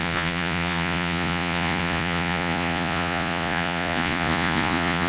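Steady hiss of outdoor background noise with a faint low hum. About four seconds in, a short irregular run of faint soft knocks rises over it.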